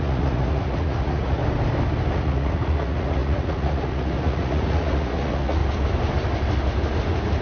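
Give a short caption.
A train rolling past, a steady heavy rumble of wheels on rail.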